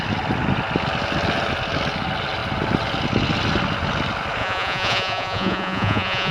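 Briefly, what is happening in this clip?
Heavy truck's diesel engine running with a steady drone, mixed with wind buffeting the microphone.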